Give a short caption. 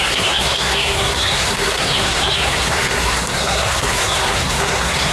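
Steady thin stream of water trickling and splashing from a battery-powered mini water pump's pipe into a small cement tank, with water running out of the tank's outlet pipe.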